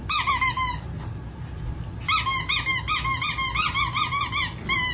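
A squeaky dog toy squeaked over and over in quick runs, each squeak rising and falling in pitch. A few come just after the start, a steady run of about a dozen follows from about two seconds in, and one more comes near the end.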